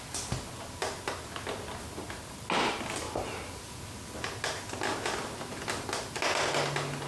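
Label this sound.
motorcycle fairing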